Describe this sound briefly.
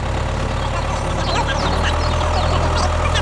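Tractor engine running at a steady idle, a low even drone, with short high chirps scattered over it.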